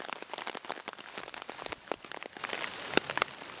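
Rain falling, heard as a steady hiss with many irregular raindrop ticks close by, growing denser in the second half.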